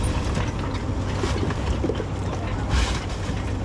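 Fishing boat's engine running steadily, with scattered knocks and a brief louder burst of noise about three seconds in.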